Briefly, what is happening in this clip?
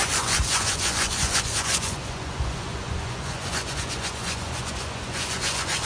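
Flat brush scrubbing varnish back and forth over the heavily textured impasto surface of an oil painting.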